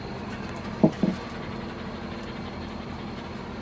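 A steady low background hum with faint steady tones, like a machine running, and a short low two-part sound about a second in.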